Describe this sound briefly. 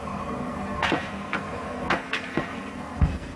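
Scattered gunfire.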